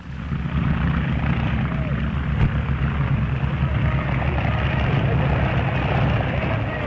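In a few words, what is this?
airplane engine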